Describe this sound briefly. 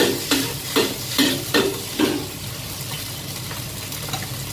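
Noodles frying in a wok over a gas burner with a steady sizzle.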